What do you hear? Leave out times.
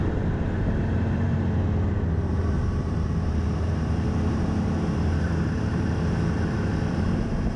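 Snowmobile engine and track running steadily at cruising speed, heard from the rider's seat, with a steady low engine hum under the noise of the track and rushing air.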